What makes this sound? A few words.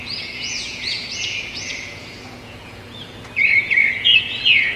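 birds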